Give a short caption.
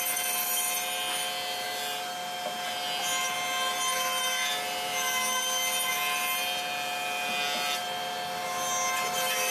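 Spindle moulder (wood shaper) running with a steady whine as pallet-wood boards are fed past its cutter head, the cutting noise swelling and fading with each pass.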